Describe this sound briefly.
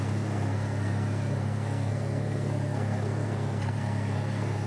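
Kawasaki Teryx 800 side-by-side on snow tracks, its V-twin engine running steadily as it drives along.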